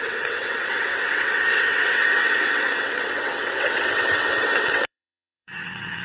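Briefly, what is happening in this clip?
Riding noise from a motor scooter on a wet road: a steady rush of wind and tyres.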